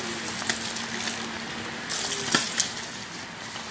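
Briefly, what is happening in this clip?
Heavy tropical rain falling, a steady hiss with crackling patter.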